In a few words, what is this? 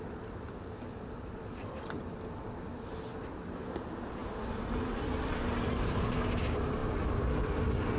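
traffic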